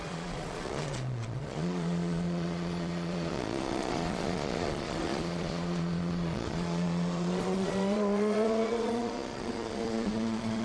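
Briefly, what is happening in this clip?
Supercharged car engine running at 9.7 psi boost, heard from inside the cabin while driving. The engine note rises and falls with the throttle several times.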